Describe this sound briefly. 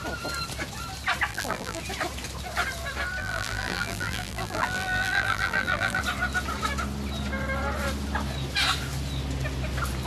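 A flock of chickens and roosters clucking and calling while being fed, with scattered sharp clicks among the calls.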